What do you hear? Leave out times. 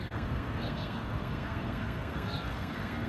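Outdoor city background.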